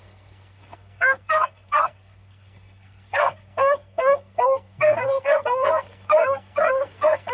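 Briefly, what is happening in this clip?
A brace of beagles baying as they trail rabbit scent.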